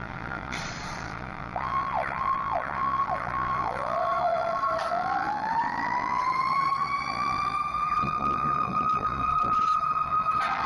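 Fire apparatus sirens starting about one and a half seconds in over the idling engine: a steady wail broken by quick downward chirps, then a siren winding up in pitch and holding a high, steady wail. A horn blast sounds near the end.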